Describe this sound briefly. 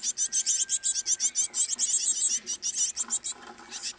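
Great tit nestlings begging.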